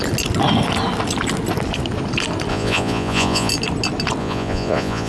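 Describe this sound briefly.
A man eating mutton curry with his fingers: chewing and mouth smacking, with scattered small clicks and metal clinks.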